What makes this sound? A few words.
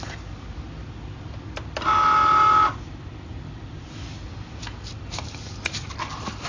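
cutting machine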